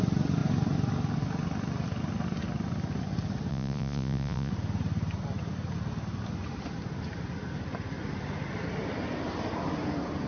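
Low, steady hum of a motor vehicle's engine, loudest at the start and slowly fading away.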